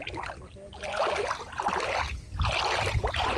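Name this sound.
water splashing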